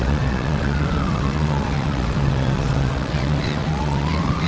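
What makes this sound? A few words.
siren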